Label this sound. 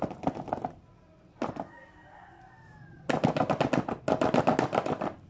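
plastic wrap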